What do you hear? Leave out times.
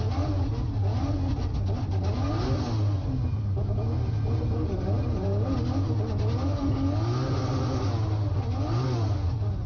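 Toyota 2JZ straight-six engine of a drift-built GT86 revving up and down again and again.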